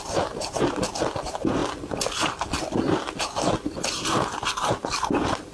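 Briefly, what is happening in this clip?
Close-miked crunching and chewing of soft white ice in the mouth: a fast run of crisp crackles and crunches.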